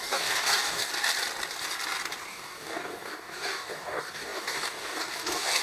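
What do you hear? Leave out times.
Shopping bags and spice packets being rummaged through: irregular rustling and crinkling with small handling knocks.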